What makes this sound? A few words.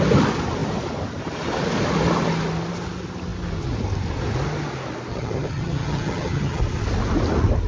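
ocean waves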